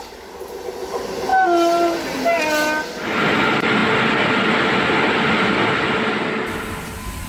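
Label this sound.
train horn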